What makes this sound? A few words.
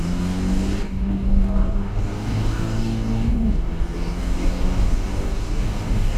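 car engine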